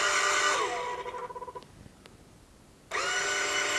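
Electric motor driving the lift of a 3D-printed robot arm, whining steadily as the arm moves. The pitch drops about a second in and the whine fades out; after about a second of quiet it starts again sharply.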